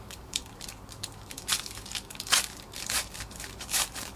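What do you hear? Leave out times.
Hands handling trading cards and foil card packs: irregular clicks and snaps of cards being flicked and stacked, mixed with crinkling of foil wrappers.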